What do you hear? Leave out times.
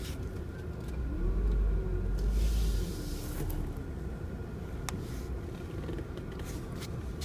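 Chrysler 300 heard from inside the cabin while driving: a steady low rumble of engine and road noise that swells louder a few times, with a few brief clicks.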